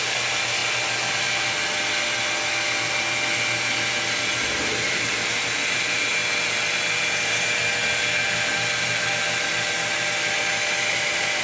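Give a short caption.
Handheld electric wet stone polisher running steadily with a 220-grit copper-bond diamond pad pressed against a stone wall: a steady motor whine with the rushing sound of the spinning pad on the wet stone.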